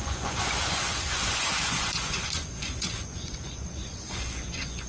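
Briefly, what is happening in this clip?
Cat eating wet food from a shallow dish: faint, quiet licking and chewing with small wet clicks.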